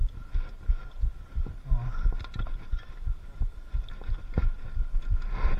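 Mountain bike knocking and rattling over a rough forest trail at slow climbing speed, picked up by a camera on the handlebar: irregular low thumps with sharp clicks, getting busier near the end.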